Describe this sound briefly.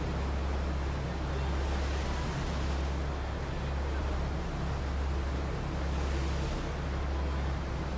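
A passenger ferry's engines running under way with a steady low drone, under the rushing of the boat's wake and wind.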